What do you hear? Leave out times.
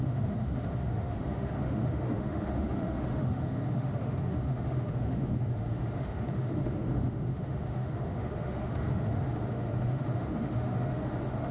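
Helicopter in flight, heard from inside the cabin: a loud, steady rotor and engine drone that does not change.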